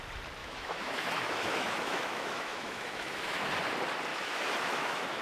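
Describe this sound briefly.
Small bay waves breaking and washing up a sandy beach.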